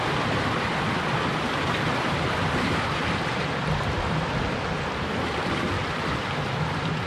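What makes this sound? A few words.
sea waves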